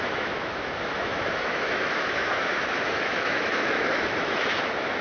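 Ocean surf washing steadily over the shoreline rocks, with a slight swell near the end.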